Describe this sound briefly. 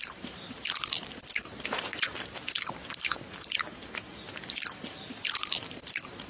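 Close-miked eating of rice, fish and raw onion by hand: many sharp, irregular crunches from biting and chewing crisp food. The crunches come in quick clusters with short gaps between them.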